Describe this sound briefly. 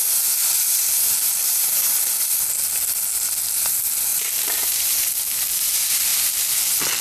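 Rack of lamb sizzling loudly on a hot perforated grill pan over embers.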